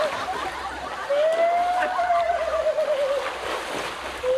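Water splashing and sloshing as a man thrashes in a pond and is hauled out. Over it a long wavering wail rises and falls: one ends just after the start, another runs about two seconds from a second in, and a third begins near the end.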